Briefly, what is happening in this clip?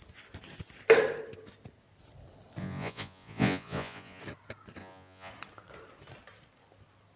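Handling noise: rustling with a few sharp knocks and clicks.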